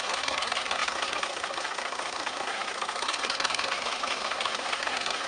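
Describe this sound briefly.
A 1966 Ford 4000 tractor's three-cylinder engine idling after a cold start.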